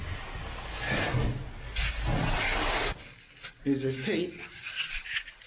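Rubbing and scraping noise of a caver moving over rock, clothing and gear brushing against stone, which drops away suddenly about halfway through; a short muffled voice follows about three and a half seconds in.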